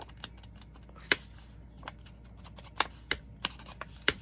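An ink blending tool being dabbed onto an ink pad and onto paper: irregular sharp taps and clicks, about half a dozen louder ones.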